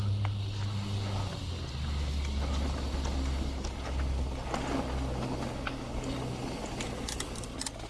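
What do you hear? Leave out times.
Mountain bike rolling along a dirt singletrack: a continuous low rumble of tyres on the trail.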